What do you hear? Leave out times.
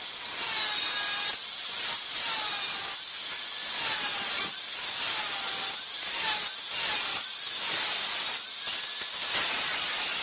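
Corded angle grinder with a thin cut-off disc slicing through protruding metal bolt ends, a harsh continuous hiss. The motor's whine sags and recovers again and again as the disc bites into one bolt after another.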